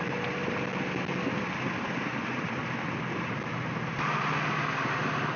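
Car engine hum and wind noise heard from inside a car's cabin, which get suddenly louder about three and a half seconds in.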